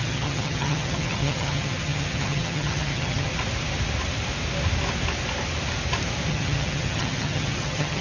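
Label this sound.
rain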